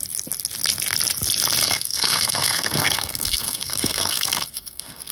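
Dark, dirty diesel pouring in a thin stream out of an old spin-on fuel filter and pattering and dripping onto snow, with crackly handling noise, for about five seconds before it fades.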